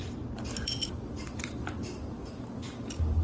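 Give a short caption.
Rapid small clicks and ticks of a Samsung Gear S3 Frontier smartwatch being worked on by hand: the rear case being seated and its tiny screws driven in with a precision screwdriver.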